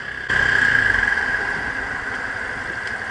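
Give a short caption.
Yamaha motorcycle engine idling steadily.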